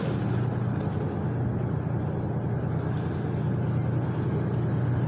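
An engine running steadily: a low, even drone with no change in pitch.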